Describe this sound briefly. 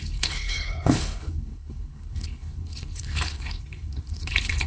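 Water poured from a jug into a metal bowl while tomatoes are washed in it by hand.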